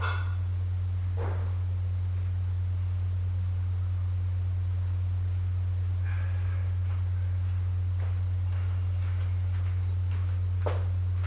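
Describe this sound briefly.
Steady low electrical hum.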